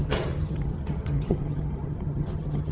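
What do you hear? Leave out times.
Knife dicing an Asian pear on a cutting board: irregular light chopping taps.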